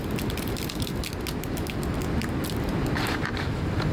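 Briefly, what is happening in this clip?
Wind buffeting the microphone: a steady low rumble with many small crackles.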